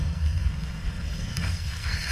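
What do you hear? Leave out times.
Snowboard turning through deep powder.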